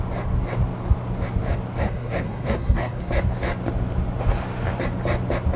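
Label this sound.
pencil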